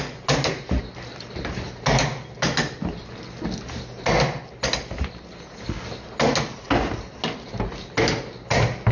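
Sharp clacks in pairs, about half a second apart, five pairs at a steady two-second spacing, as the player stations of an old water race arcade game are switched on one after another.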